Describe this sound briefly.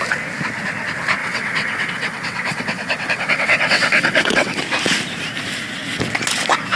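Border collie panting close by.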